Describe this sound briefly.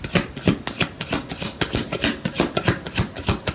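Deck of oracle cards being shuffled by hand.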